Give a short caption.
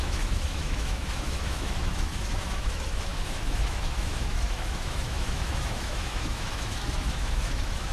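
Steady low rumble with a hiss over it: the room ambience of an indoor swimming pool hall.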